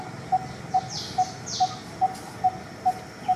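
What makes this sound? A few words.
bird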